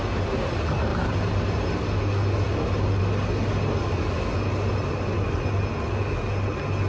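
Otis Gen2 Regen machine-room-less lift car descending, with a steady low hum and ride noise inside the car. A single short click comes about a second in.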